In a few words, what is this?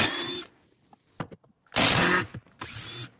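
power tool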